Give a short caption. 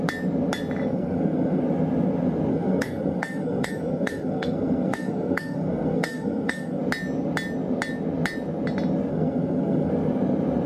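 Hand hammer striking a hot square steel bar on the anvil while drawing it out, each blow ringing. There are three quick blows.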